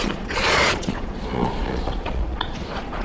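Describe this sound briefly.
Eating sounds of a meal eaten by hand: chewing, and fingers mixing rice and pork curry on steel plates.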